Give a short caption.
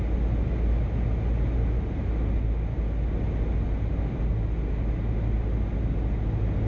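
Robin DR400-180's four-cylinder Lycoming piston engine and propeller running steadily, a loud, even drone heard inside the cabin.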